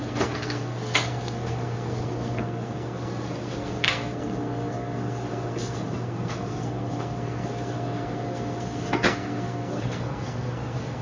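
A few short, sharp household knocks and clicks spread through, with two loudest close together near the end, over a steady low hum.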